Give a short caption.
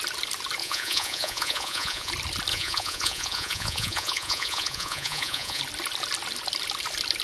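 Water trickling and splashing steadily.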